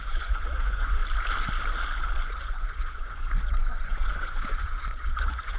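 Lake water sloshing and splashing right at the microphone as the camera is carried along at the surface by a swimmer, with a steady low rumble and small irregular splashes.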